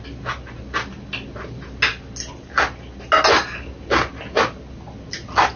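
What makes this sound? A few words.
chewing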